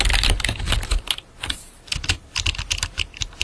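Typing on a computer keyboard: irregular runs of keystroke clicks, with a brief pause a little before halfway.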